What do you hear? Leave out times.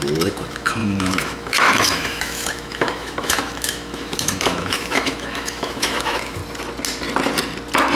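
Kitchen knife scraping and clicking against a geoduck's shell as the shell is cut and pried away from the body on a cutting board, in irregular clicks and short scrapes.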